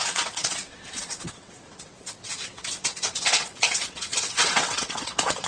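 Foil wrapper of a Topps Opening Day baseball card pack crinkling and tearing by hand in several short bursts as the pack is peeled open.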